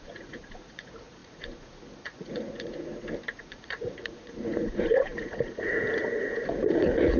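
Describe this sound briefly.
Underwater sound through a camera housing: scattered clicks and crackles.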